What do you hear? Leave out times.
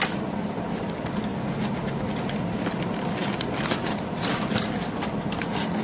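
Hands handling a DOMS A1 cardboard pencil box and its wooden pencils.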